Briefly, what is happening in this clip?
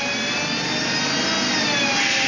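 Large snow-effect fan running.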